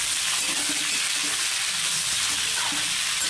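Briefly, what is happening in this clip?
Chopped ivy gourd (kundru) sizzling in hot mustard oil in a metal kadhai over high heat, stirred with a steel spatula that scrapes and clicks against the pan.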